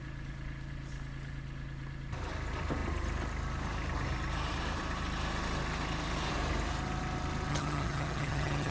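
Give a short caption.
A vehicle engine running steadily with a low hum.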